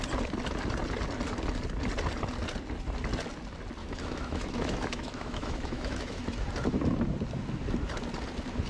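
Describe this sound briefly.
Full-suspension mountain bike ridden fast down a rocky dirt singletrack, heard from a camera mounted on the rider: a steady rush of tyre and wind noise with frequent rattles and knocks from the bike over rocks and roots.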